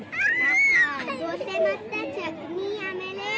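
A young girl's high-pitched voice talking excitedly, her pitch rising and falling, after a brief gap at the start.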